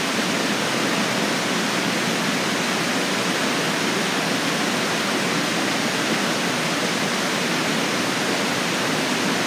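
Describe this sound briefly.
Rainwater pouring over a spillway weir and rushing down a concrete channel, a steady, unbroken rush of water; the spillway is running full after heavy rain.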